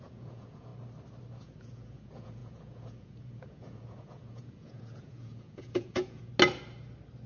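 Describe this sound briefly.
Soft scratchy strokes of a paintbrush's bristles drawing paint along a wooden stair skirt board over a low steady hum.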